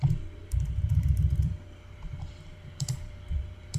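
Scattered computer keyboard and mouse clicks as shapes are moved on screen, with a low muffled rumble for about a second, starting just under a second in.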